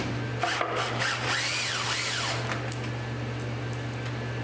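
Cordless drill with a socket backing a stubborn bolt out of the lift strut fitting. Its motor whine rises and falls in pitch for about two seconds, starting just under a second in, then stops.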